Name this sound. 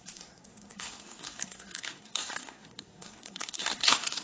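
foil wrapper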